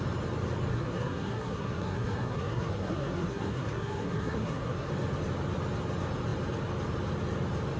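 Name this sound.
ship machinery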